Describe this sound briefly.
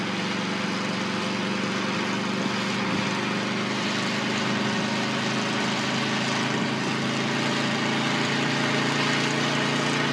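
Engine of a homemade helicopter running steadily.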